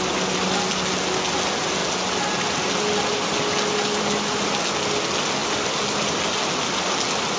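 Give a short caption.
Steady heavy rain falling, an even unbroken hiss.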